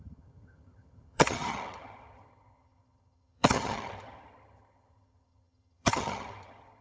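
Pistol shots at an outdoor range: three single shots about two and a half seconds apart, each a sharp crack followed by a long echo that dies away.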